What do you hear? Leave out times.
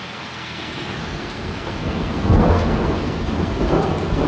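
Steady rain falling on a wet street.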